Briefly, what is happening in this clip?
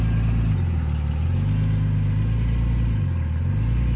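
Jeep 4.0 straight-six engines crawling off-road. First the lifted Cherokee XJ on its Flowmaster exhaust.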